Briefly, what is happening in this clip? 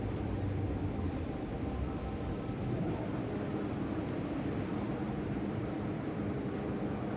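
Hong Kong MTR M-Train electric multiple unit, heard inside the carriage as it slows into a station: steady wheel-on-rail rumble with a hum of several steady motor tones.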